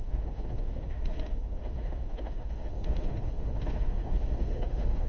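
Truck driving, a loud steady low rumble of engine and road noise with a few faint ticks.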